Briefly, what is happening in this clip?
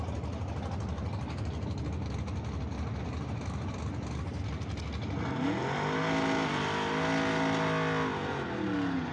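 Race car engine revving hard in a burnout.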